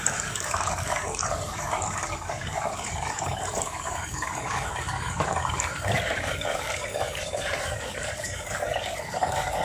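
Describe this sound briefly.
Water trickling and splashing steadily as it circulates through the PVC channels of an NFT hydroponic system.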